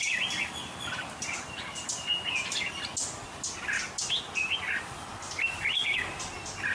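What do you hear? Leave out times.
Red-whiskered bulbuls singing and calling back and forth, a continuous run of short, bright chirps and warbled phrases, as a caged decoy bulbul and a wild bird answer each other at a trap.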